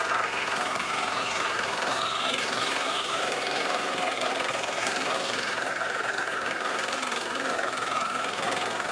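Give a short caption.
Remote-controlled self-propelled flail mower running and cutting grass: its engine and spinning flail shaft make a loud, continuous rattling din with a steady whine.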